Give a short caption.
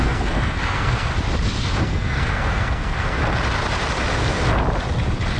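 Wind buffeting the GoPro's microphone during a fast downhill run, over the steady scraping hiss of a snowboard sliding on groomed snow.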